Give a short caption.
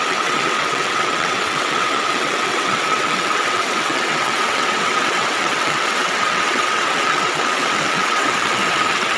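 Steady rushing of a shallow, fast-flowing river running over stones, with a thin steady high tone running through it.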